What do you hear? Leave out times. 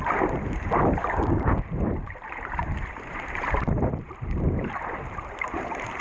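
Muffled water sloshing and bubbling, heard underwater, with irregular surges from swimmers kicking and the camera moving through the water.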